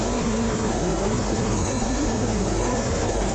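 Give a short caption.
RC model airplane's motor and propeller, heard from a camera on the plane: running at a steady low idle.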